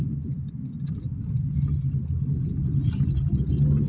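Car cabin noise while driving: a steady low engine and road rumble, with a sharp click right at the start and another near the end.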